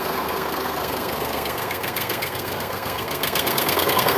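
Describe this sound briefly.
Sonalika DI 745 III tractor's diesel engine running steadily up close.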